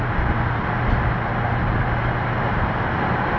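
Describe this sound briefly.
Tram running along its tracks, heard from inside the front of the car.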